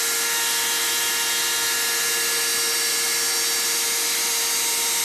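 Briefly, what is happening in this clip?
Table-mounted wood router running at full speed with a loud, steady high whine. A 1/8-inch round-over bit is rounding over the edges of small wooden rails.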